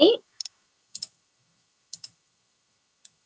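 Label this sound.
clicks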